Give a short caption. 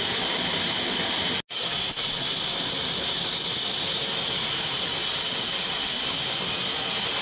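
Band sawmill's blade cutting lengthwise through a long log: a steady hiss over the machine's running drone.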